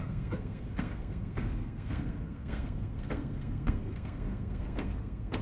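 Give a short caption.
Freight train of flatcars loaded with track maintenance machines rolling slowly past.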